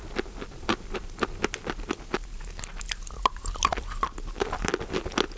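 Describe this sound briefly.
Close-miked biting and chewing of wet chalk: a dense run of crisp crunches and crackles that goes on steadily.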